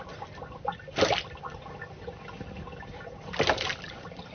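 A prairie dog splashing in shallow bathwater in a tub: two short splashes, one about a second in and a longer one near the end.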